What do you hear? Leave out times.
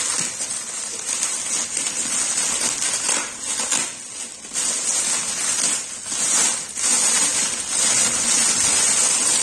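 Clear plastic packaging crinkling and crackling as it is handled and pulled open, with sharp crackles throughout and a few louder ones.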